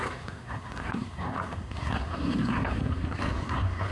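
Pigs in a brick sty grunting faintly, with a few light steps and clicks.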